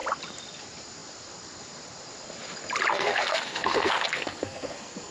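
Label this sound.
leaves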